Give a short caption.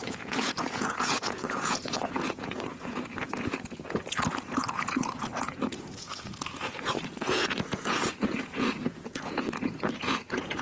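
Close-miked crunching and chewing of strawberry pavlova: its crisp meringue base with whipped cream breaking between the teeth in a dense run of small crunches.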